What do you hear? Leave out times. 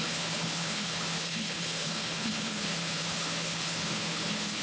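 Milling machine spindle turning a miniature carbide ball-nose end mill at 20,000 rpm while it cuts 50 HRC hardened medium-carbon steel at a slow feed: a steady machining whir with a strong hiss and a low hum, unchanging throughout.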